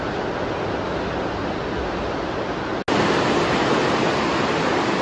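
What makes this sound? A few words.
water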